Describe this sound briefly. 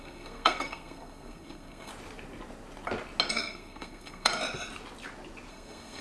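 Metal spoon clinking and scraping against a ceramic plate while eating rice.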